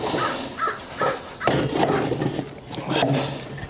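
Green-sand mold being shaken out of a wooden molding flask over a sand muller: knocks of the wooden flask and loose foundry sand spilling and rustling into the muller bowl. A few short calls, like a crow cawing, sound in the first second.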